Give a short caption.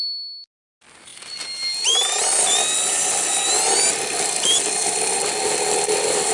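Diesel railcar (KiHa 110-series) running, heard from the driver's cab: engine and transmission whining, rising in pitch as it pulls away, easing off briefly a few times and picking up again.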